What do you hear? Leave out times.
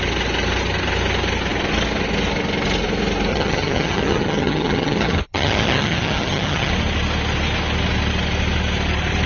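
Tractor diesel engine, most likely the Powertrac Euro 50's, running steadily with an even throb under load while towing a stuck tractor out of mud.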